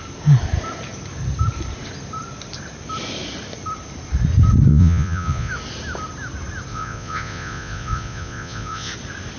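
A bird calling with short, evenly repeated chirps, breaking into a quick run of falling notes in the second half. A low rumble about halfway through is the loudest moment.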